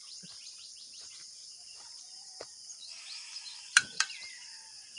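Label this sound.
stove igniter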